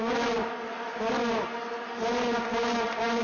Soccer City, Johannesburg, Vuvuzela chant
Vuvuzela chant - holland vs Denmark:Darren, Brad, Jon and Nix get the crowd going
Johannesburg, South Africa, 15 June 2010